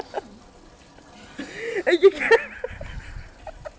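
A man's short burst of laughter about one and a half seconds in, after a quieter stretch, with a low rumble near the end.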